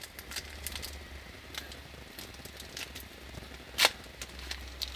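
Foil trading-card pack wrapper crinkling and crackling faintly as fingers tear it open, with one sharper crackle about four seconds in, over a low steady hum.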